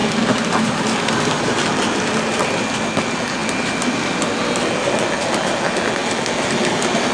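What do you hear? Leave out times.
OO gauge model 0-6-0 tank locomotive running along the track with a wagon.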